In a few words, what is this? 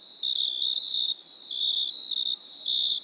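cricket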